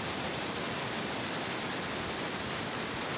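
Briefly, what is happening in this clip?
Steady, even rush of flowing water.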